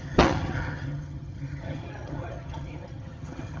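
A sharp knock about half a second in, then a steady low rumble of longboard wheels rolling over a smooth, hard store floor, with faint voices behind it.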